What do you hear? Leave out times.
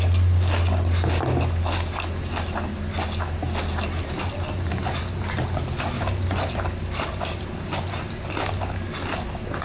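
Close-up chewing of crispy fried chicken skin, a steady run of small crunches.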